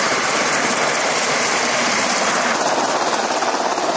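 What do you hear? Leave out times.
Steady, loud jet engine noise from aircraft running on a carrier flight deck, its tone shifting several times at cuts in the footage.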